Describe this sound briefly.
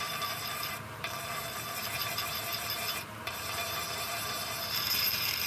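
Hand-held abrasive grinding wheel grinding down the damaged, repaired surface of a cast-iron tractor engine block: a steady, harsh grinding rasp.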